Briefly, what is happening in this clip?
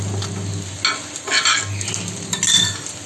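Dosa frying in ghee on a cast-iron tawa: light sizzling with a few short scrapes and taps as it is handled on the pan.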